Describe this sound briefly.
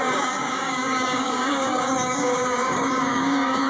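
Engines of several radio-controlled racing boats running at speed together, overlapping engine notes whose pitches rise and fall as the boats race and turn around the buoys.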